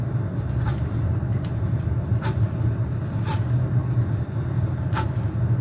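Cheese being grated on a metal box grater: faint scrapes and a few light ticks, over a steady low hum.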